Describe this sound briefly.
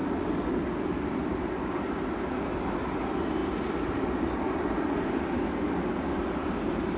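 The four GEnx jet engines of a Boeing 747-8F freighter running steadily, with no rise or fall in level.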